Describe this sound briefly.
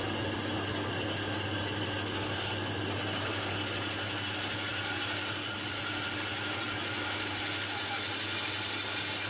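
Vintage English-made bandsaw from the 1920s or 30s running, with a steady motor hum under a constant hiss.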